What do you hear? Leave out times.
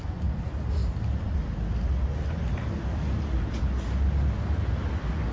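Outdoor street ambience: a steady low rumble of road traffic, with a few faint clicks.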